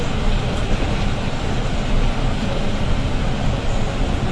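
Inside a Setra S415LE business low-entry bus driving along a country road: the steady hum of the diesel engine and drivetrain mixed with tyre and road noise, deep and even.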